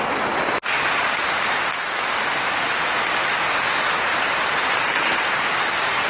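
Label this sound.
insects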